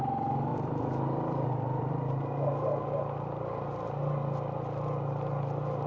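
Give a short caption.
Motorcycle engine running steadily while it is ridden at low speed.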